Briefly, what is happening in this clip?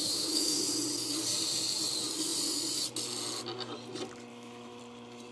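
Plane blade being hollow-ground on a Tormek water-cooled grinding wheel.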